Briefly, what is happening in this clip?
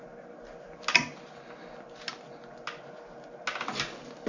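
Light metallic clicks and knocks as a tool-grinding fixture is adjusted.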